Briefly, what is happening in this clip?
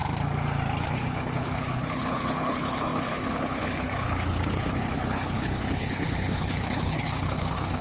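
Sonalika DI 50 tractor's diesel engine running under load through a recently fitted aftermarket silencer, driving a rotavator in low first gear with men standing on the implement.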